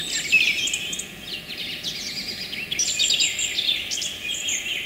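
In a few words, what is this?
songbird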